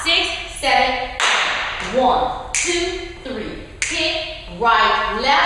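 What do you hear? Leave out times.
Sneakers tapping and stomping on a hard studio floor during line-dance steps.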